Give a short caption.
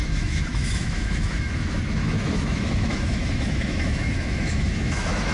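Freight train of loaded flatcars rolling past, a steady rumble of wheels on the rails with clicking over the rail joints, over a faint steady high whine.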